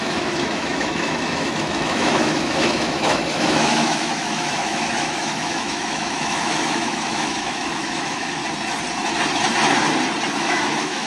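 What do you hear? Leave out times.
Motorised grass chopper running steadily, with short louder surges as bunches of grass are fed through it.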